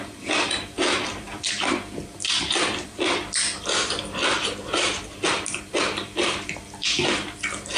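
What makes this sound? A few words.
chewing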